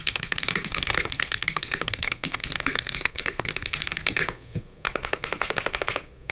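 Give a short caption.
Fast typing on a mechanical keyboard with stock RAMA Duck switches, unlubed as shipped, in an Ikki68 with a polycarbonate plate.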